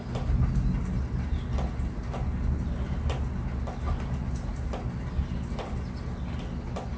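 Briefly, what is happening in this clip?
Outdoor storm ambience.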